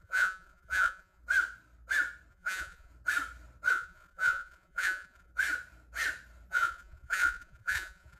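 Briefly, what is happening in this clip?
O-mouthed breath of fire.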